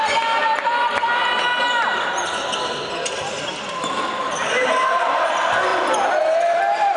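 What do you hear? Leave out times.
A handball bouncing repeatedly on an indoor court during play, with voices calling out, all echoing in a large sports hall.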